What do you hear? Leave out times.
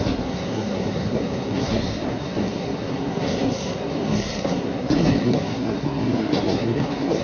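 Diesel railcar heard from inside its passenger cabin while running along the line: a steady rumble of engine and running gear, with clicks of the wheels over rail joints coming now and then.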